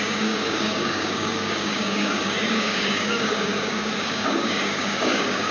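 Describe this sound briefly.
A steady, even hiss of background noise with a low hum underneath, unchanging throughout.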